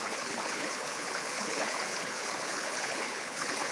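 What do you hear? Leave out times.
Shallow stream running and rippling over a bed of pebbles and stones: a steady, even rush of water.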